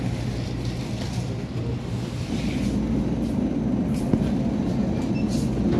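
Steady background noise of a grocery shop: a constant low hum with a denser rumble from about two and a half seconds in, and a few faint clicks.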